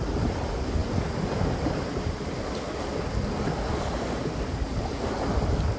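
Wind buffeting the microphone: a steady, uneven rumbling rush with no distinct events.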